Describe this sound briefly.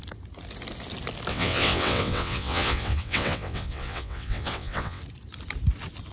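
Dry fallen leaves on the forest floor rustling and crackling irregularly as they are disturbed.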